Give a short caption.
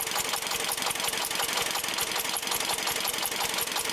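Lister-style slow-speed diesel generator engine running on vegetable oil under electrical load, with a rapid, even knocking beat. It has almost no exhaust silencing and no intake silencer, so it sounds loud.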